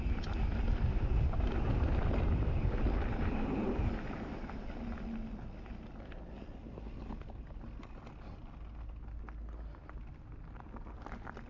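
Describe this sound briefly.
Mountain bike rolling down a dirt and gravel trail: a steady rush of wind on the microphone and tyre noise, with frequent clicks and knocks from the bike over the rough ground.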